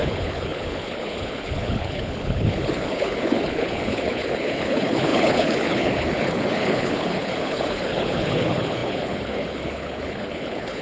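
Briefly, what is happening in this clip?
Sea waves washing and surging over rocks.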